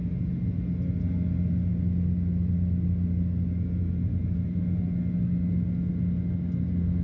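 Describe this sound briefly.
Jet airliner cabin noise in the climb after takeoff: a loud, steady rumble and hum of engines and airflow.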